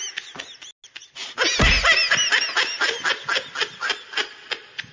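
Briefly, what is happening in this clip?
High-pitched laughter in quick pulses, in two bouts: a first burst, a short break.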